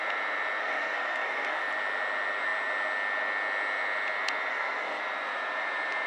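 Steady hiss of electric rail equipment under a station train shed, with a high, held whine over it.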